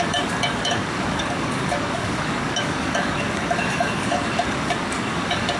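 Bells on grazing livestock clinking irregularly, short bright rings several times a second over a steady outdoor background hiss.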